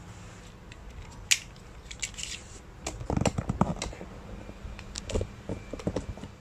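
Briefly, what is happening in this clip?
Sharp metallic clicks and handling noise from a Wingun 708 CO2 revolver being worked in the hand.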